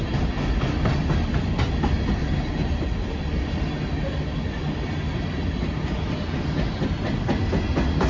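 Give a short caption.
Empty steel coal hopper cars of a freight train rolling past at speed.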